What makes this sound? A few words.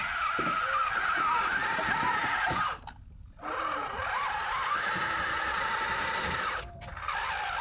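RC car motor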